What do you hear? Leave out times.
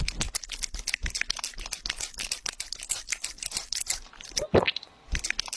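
A young rabbit eating at close range: rapid, irregular crunching and nibbling clicks.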